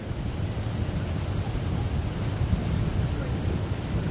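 River water rushing steadily over rocks: an even, fairly loud rush with a fluctuating low rumble underneath.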